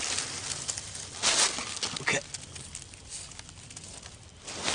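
Dry leaves, grass and twigs rustling and crackling as hands feed tinder to a freshly lit campfire, in several short bursts.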